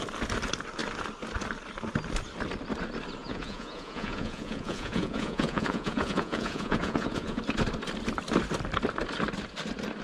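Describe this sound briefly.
Mountain bike ridden over rough trail: tyre and wind noise with the bike's rattles and knocks.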